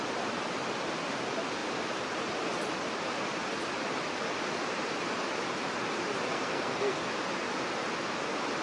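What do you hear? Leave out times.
Whitewater Falls rushing: the steady, even noise of a large waterfall and its cascade over boulders.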